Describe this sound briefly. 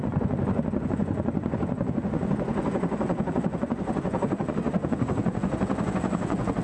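CH-47 Chinook tandem-rotor helicopter flying in and coming low overhead: continuous rotor and turbine engine noise that grows brighter as it closes.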